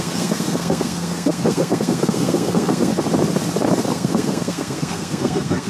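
Small motorboat running at speed: a steady engine hum under heavy wind buffeting on the microphone and the rush of the wake.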